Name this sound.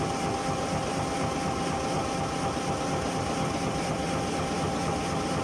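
printing machine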